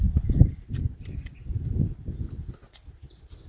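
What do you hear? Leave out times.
Vine stems rustling and snapping as small wild fruits are picked by hand and bitten. Faint scattered clicks come first.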